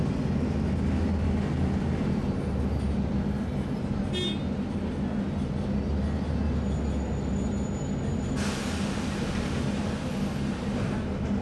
Soundscapes > Urban
Driving by on bus as passanger (ST)
Recorded with Zoom H6studio XY built-in microphones.